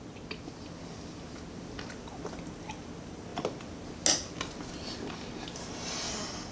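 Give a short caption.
Coughing and throat clearing from people who have just swallowed spoonfuls of very hot sauce.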